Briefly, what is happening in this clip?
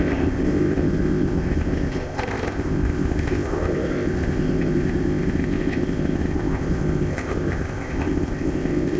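Suzuki DR200's single-cylinder four-stroke engine running steadily under way.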